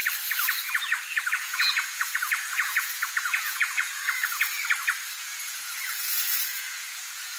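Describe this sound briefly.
Birds calling: scattered short chirps.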